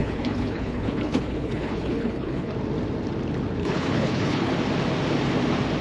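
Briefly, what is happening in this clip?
Fishing charter boat's engine running steadily as the boat motors through the harbor, with water washing along the hull and wind on the microphone.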